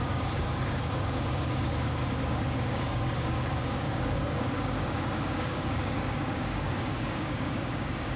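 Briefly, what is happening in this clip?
Intermodal freight train going by.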